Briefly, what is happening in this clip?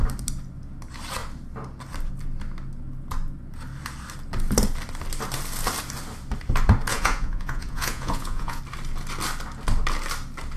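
Hockey card boxes and packs being opened by hand: wrappers and packaging tearing and crinkling in irregular bursts, with a few sharp knocks of cardboard being handled.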